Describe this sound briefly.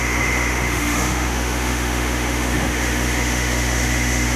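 Compact tractor engine running steadily while driving the hydraulics of a tractor-mounted tree spade.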